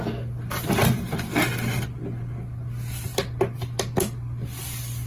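Light plastic clatter and rustling as painted press-on nail tips on their holders are set inside a gel-curing lamp, with a quick run of four sharp clicks a little past halfway, over a steady low hum.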